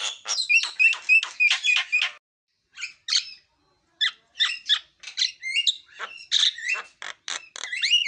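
Javan myna (jalak kebo) singing loudly in a fast series of short, sharp whistled notes. After a short pause about two seconds in, it goes on with a varied chatter of bending whistles and harsher notes.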